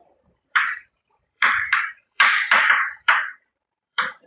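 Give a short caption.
Chalk writing on a blackboard: a run of short, separate scratching strokes as a word is written.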